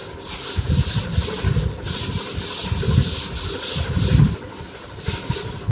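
A cloth duster wiping chalk off a chalkboard: brisk back-and-forth rubbing strokes, a few a second, each a dry swish with a dull thud of the board.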